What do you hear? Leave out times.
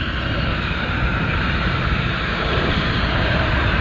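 DIEMA diesel locomotive hauling a loaded sugar cane train, its engine droning steadily and growing louder as it approaches.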